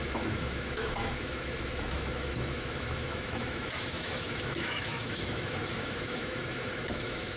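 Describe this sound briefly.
Kitchen work with water running from a tap into a sink, in several short cuts that change abruptly.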